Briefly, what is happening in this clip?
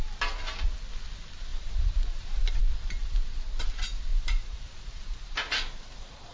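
Metal spatula scraping and turning ground beef and diced vegetables on the steel top of a Blackstone flat-top griddle, in irregular strokes, with the food sizzling steadily underneath.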